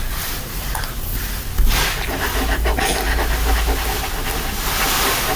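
Breathing close to the microphone over a steady hiss, with one knock about one and a half seconds in.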